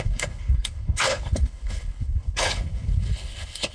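Long-handled hoe scraping and dragging through a pile of wet cement mix on the ground: a series of short rasping strokes, the two loudest about a second and a half apart, over a steady low rumble.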